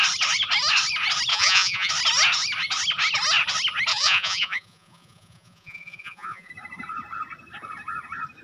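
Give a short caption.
Bush quails calling.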